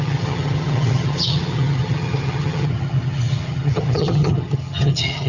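A steady low hum, with a short high chirp about one and a half seconds in and a few soft clicks near the end.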